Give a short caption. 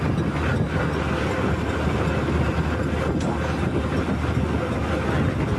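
Motorcycle running steadily at road speed, a constant engine hum mixed with wind and road noise.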